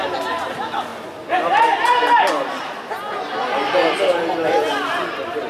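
Several voices of football players and spectators talking and calling out over one another, with a louder call about one and a half seconds in.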